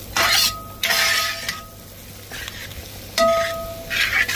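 Beef being dry-fried in a pan and stirred with a spatula: several scraping strokes over a low sizzle, with a brief ringing tone after some strokes.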